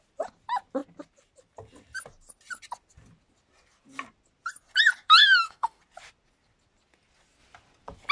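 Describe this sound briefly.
Three-week-old standard poodle puppies whimpering and yipping in short bursts with gaps between.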